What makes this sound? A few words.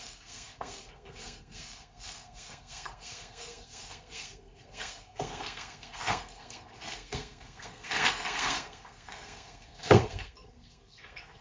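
paint brush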